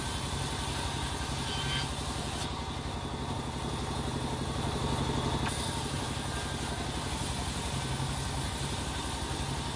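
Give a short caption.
Band saw resawing a teak slab, with a steady machine hum under the hiss of the blade cutting the wood.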